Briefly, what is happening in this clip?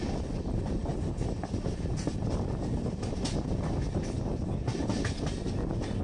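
A passenger train coach running at speed, heard from its open door: the wheels on the rails make a steady, loud rumble with scattered sharp clicks.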